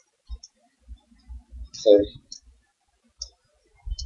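A few faint, scattered computer keyboard keystrokes, with a brief murmur of a man's voice about halfway through.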